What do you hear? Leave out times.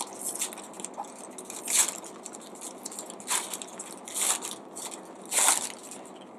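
Plastic ice lolly wrapper being torn open and peeled back by hand.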